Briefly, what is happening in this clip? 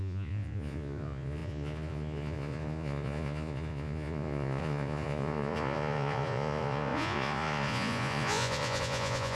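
A drag-race Mustang's Ford Coyote 5.0 V8 idling loud and lumpy at the starting line.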